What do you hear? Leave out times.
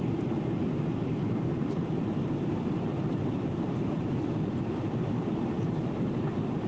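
Steady, low cabin drone of a Boeing 777-200ER in flight, heard from inside the cabin: the hum of its Pratt & Whitney PW4074D engines blended with the rush of air over the fuselage, even and unchanging.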